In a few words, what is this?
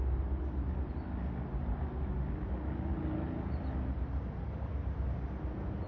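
diesel locomotive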